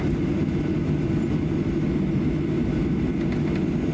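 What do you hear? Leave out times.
Cabin noise of a Boeing 737-800 taxiing, its CFM56 jet engines at idle.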